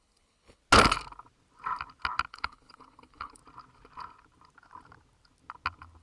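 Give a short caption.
Underwater speargun shot.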